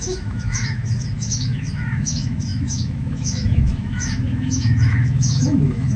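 Indian robin nestlings giving thin, high begging calls, a short downward-sweeping note about twice a second, as they gape for food. A steady low hum runs underneath.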